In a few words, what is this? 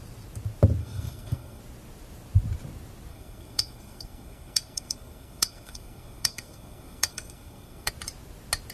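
magnet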